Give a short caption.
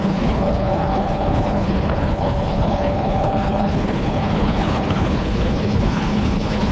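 Motorcycle engine running at a steady cruising speed over heavy wind and road rush, heard from the riding bike itself. The engine note holds level.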